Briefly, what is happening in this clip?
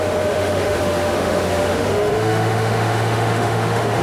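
Mercury 8 hp outboard motor running under way, pushing a small boat across open water. Its engine speed dips sharply and picks up again several times, and it settles at a slightly different pitch now and then.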